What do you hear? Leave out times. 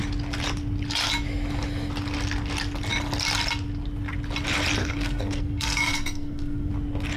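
Metal kitchenware clattering and clinking in quick irregular strokes, over a steady low hum.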